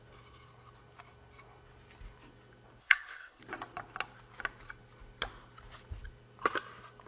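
Light, scattered clicks and knocks of an AR-15 barreled upper receiver being set into a vise block, the insert fitted and the vise tightened. The sharpest knock comes about two and a half seconds in, followed by a handful of lighter ticks.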